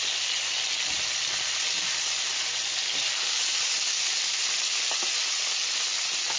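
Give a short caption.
Cube steaks dredged in seasoned flour sizzling as they fry in hot oil in a cast-iron griddle pan, a steady hiss.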